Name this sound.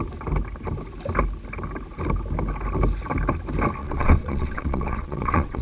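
kayak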